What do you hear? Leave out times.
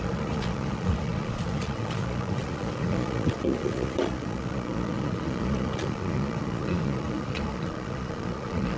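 Steady motor hum, like a running fan.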